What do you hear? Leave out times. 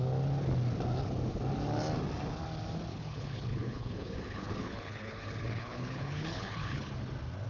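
Turbocharged SR20DET four-cylinder in a Mk2 Ford Escort, revving up and down repeatedly as the car drifts.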